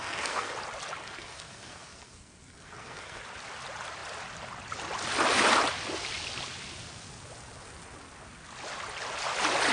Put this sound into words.
Soft Wave for relaxation - Japan Setouchi
Listen to this relaxing waves from the small town of Ushimado by the Seto Inland Sea Japan.
relaxation, wave, meditative, relax, meditation, relaxing